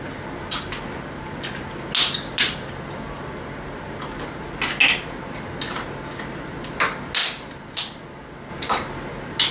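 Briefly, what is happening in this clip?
Crab leg shells cracking and snapping by hand: about ten sharp separate cracks.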